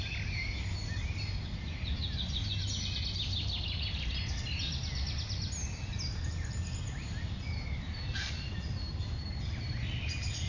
Nijlen, Nijlen, België - early morning